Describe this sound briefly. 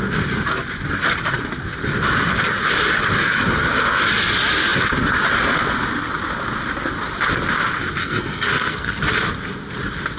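Fire hose nozzle flowing a handline stream: a steady rushing hiss of water spray, with scattered sharp knocks and cracks.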